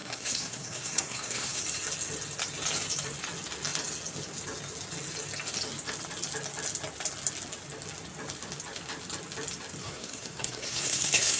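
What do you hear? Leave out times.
Whole boiled eggs frying in hot oil in a kadai.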